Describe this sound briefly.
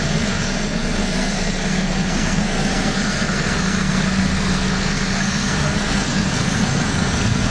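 Mercedes-Benz M271 Kompressor four-cylinder petrol engine idling steadily with a freshly fitted timing chain kit, running "silent as a kitten" with an even drone and no changes in speed.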